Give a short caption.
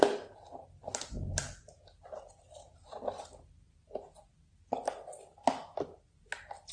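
Green glue slime being stirred with a small spoon in a plastic tub: irregular wet squelches and sticky pops, one after another. The mixture is thickening into clumps as it activates.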